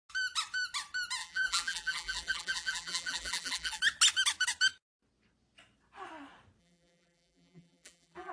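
A fast, even run of high-pitched squeaks, about five a second, lasting about four and a half seconds and then stopping abruptly.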